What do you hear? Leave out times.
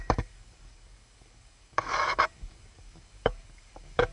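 Handling noise on a camera rig, picked up by an action camera's built-in microphone: irregular sharp clicks and knocks, some in quick clusters, over a faint low hum.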